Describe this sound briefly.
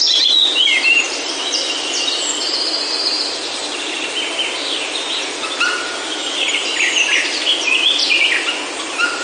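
Several birds singing: scattered chirps, short whistled notes and trills.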